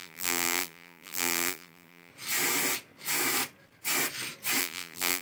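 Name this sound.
spray can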